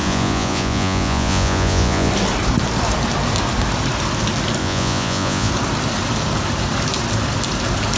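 Hail and rain falling steadily on paving: an even hiss with a few scattered sharp ticks.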